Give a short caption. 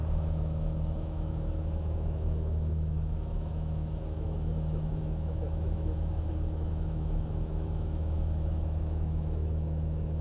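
Light aircraft's engine and propeller droning steadily, heard from inside the cabin.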